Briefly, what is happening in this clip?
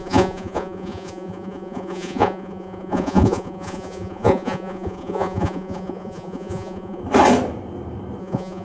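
Cardboard carton being handled and opened by hand: irregular knocks, taps and scrapes of the box and its flaps.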